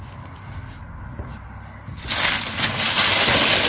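Thin pattern paper rustling as it is handled on the table. It starts about halfway through after a quiet start and is loud and uneven.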